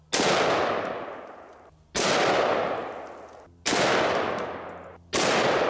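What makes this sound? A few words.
rifle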